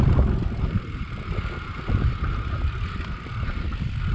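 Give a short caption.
Wind buffeting the microphone over the rumble and rattle of a mountain bike riding across rough, tussocky moorland grass, with frequent small knocks from bumps and a faint steady whine underneath.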